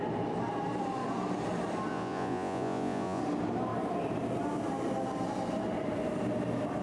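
A JR West 500 series Shinkansen pulling into the platform and slowing as its cars pass close by. A steady rushing rumble carries a whine that falls slowly in pitch as the train decelerates.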